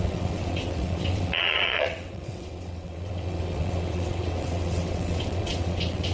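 Steady low hum of a ship's machinery on deck, with one short loud burst of hiss, like radio static, about one and a half seconds in.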